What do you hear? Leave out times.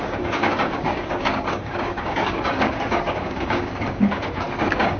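A person eating by hand close to the microphone: chewing and smacking with many soft, irregular clicks, with a bird calling in the background.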